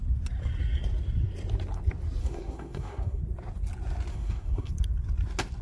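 Footsteps on a dirt road under a steady low rumble of wind on the microphone, with a few faint scuffs and clicks.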